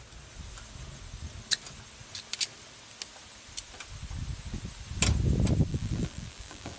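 Scattered light clicks and taps from hands handling a metal RV power outlet box, with a louder low rumble swelling for about a second and a half, around four and a half to six seconds in.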